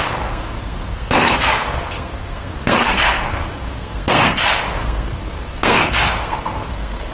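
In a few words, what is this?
gunshot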